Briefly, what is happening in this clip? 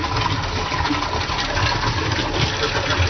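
Steady rush of running stream water in a rocky gorge, with a low uneven rumble underneath.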